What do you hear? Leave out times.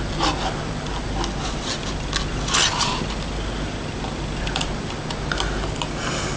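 Scissors snipping through cardstock by hand, fussy cutting around a small stamped shape: quiet, irregular snips with pauses between runs of cuts.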